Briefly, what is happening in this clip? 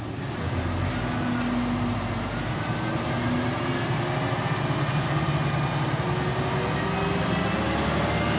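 Volvo B10M Mk3 bus's mid-mounted six-cylinder diesel engine and ZF automatic gearbox heard from inside the cabin as the bus pulls through traffic.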